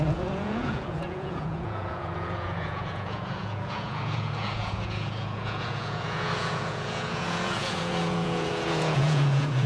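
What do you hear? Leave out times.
Rally car engine revving hard and dropping repeatedly as the car is driven flat out through a loose dirt and grass section.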